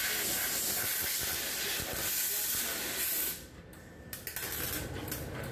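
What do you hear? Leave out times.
MIG welder arc crackling and hissing steadily as a patch is welded into the rusted body panel of a 1978 GMC truck.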